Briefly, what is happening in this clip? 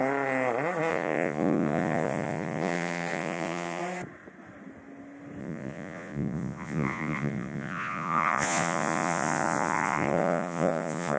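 Rally cars at full stage pace, engines revving hard and dropping back through gear changes and braking, with tyre squeal, heard as several separate passes that cut off abruptly.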